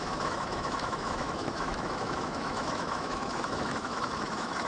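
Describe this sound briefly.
Electric dirt bike ridden at speed over a rough dirt trail: a steady, loud rush of wind and tyre noise on the rider-worn microphone, with constant rattling and knocks from the bike over the bumps and a wavering whine that rises and falls with the throttle.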